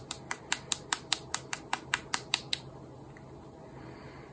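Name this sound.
clicks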